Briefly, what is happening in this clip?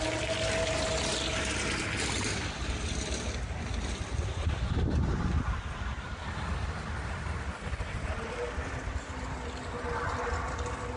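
Wind rumbling on the microphone.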